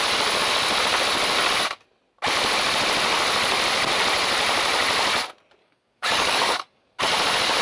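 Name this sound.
airsoft gun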